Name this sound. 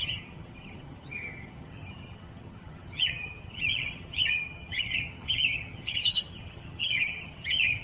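robin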